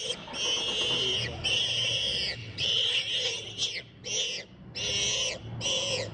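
A warthog, seized and held down by lions, gives a series of long, high-pitched distress squeals, about one a second.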